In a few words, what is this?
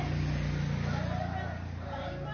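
motor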